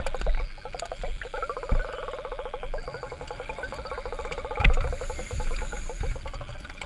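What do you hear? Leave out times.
Open-circuit scuba diver breathing underwater through a regulator.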